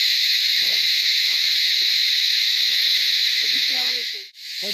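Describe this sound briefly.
Steady, high-pitched chorus of forest insects, an unbroken shrill drone.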